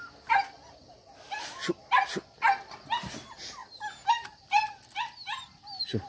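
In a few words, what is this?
dog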